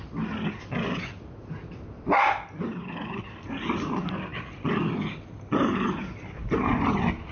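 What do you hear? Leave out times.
Small dogs growling and barking at each other in rough play, a rapid run of short growls and yaps.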